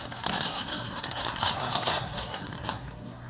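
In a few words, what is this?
snack wrapper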